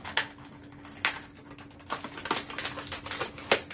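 Plastic and cardboard action-figure packaging being handled and taken apart: irregular clicks, rustles and a few sharper clacks of the plastic tray.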